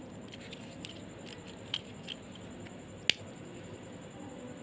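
Disposable lighter being struck: a few faint clicks, then one sharp click a little over three seconds in as it catches, over a steady low background noise.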